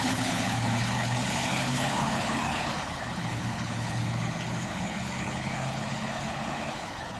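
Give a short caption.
Caterpillar 769D off-highway dump trucks' diesel engines running under load as the trucks drive past on a dirt haul road, with a whine that rises and falls in pitch.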